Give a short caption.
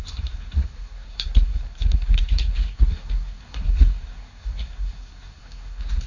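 Typing on a computer keyboard: a run of irregular key clicks with dull low thumps under them and a faint steady hum behind.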